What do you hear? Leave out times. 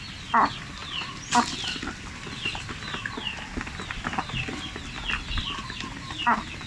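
A flock of Barred Plymouth Rock hens clucking and calling as they crowd in to be fed, with many short, soft falling calls throughout.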